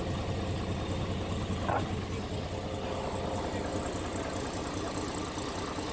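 Ford 9N tractor's four-cylinder flathead engine idling steadily. A brief sharp sound stands out about one and a half seconds in.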